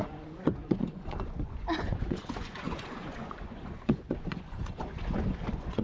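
Kayak being paddled: irregular splashes and knocks from the paddle strokes over a low rumble of wind on the microphone.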